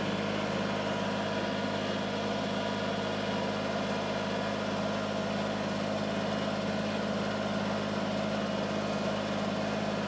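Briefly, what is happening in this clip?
Kubota BX25 compact tractor's three-cylinder diesel engine running steadily while plowing snow.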